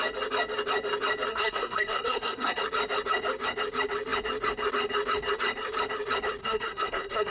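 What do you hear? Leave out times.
Hand file scraping back and forth across the solder-filled muzzle end of side-by-side shotgun barrels, dressing the solder flush with the steel. Fast, even strokes with a metallic ring.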